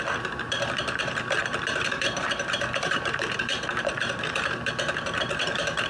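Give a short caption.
Wire whisk beating garlic mayonnaise in a glass bowl by hand: a fast, even run of clicks as the whisk strikes the glass.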